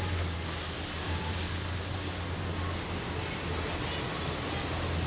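Motor yacht's engines running with a steady low drone as the hull drives through choppy water, over a constant rush of spray and waves.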